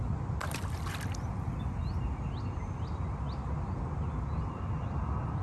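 An undersized catfish is tossed back into the river, landing with one sharp splash about half a second in, and the water settles afterwards. A steady low rumble of wind on the microphone runs underneath, with a few faint high chirps in the middle.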